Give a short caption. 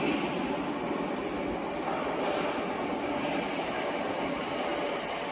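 Merseyrail Class 508 electric multiple units running through an underground station: a train pulls away into the tunnel.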